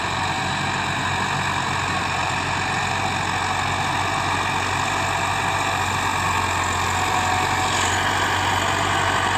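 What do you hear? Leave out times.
Massey Ferguson 385 tractor's four-cylinder diesel engine running steadily under load while driving a rotary tiller through the field. It grows gradually louder as the tractor comes closer.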